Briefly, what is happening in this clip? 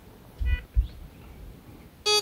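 Metal detector beeping: a dozen or so short, separate tones at a steady pitch, a few of them louder, each beep the detector signalling metal under the search coil.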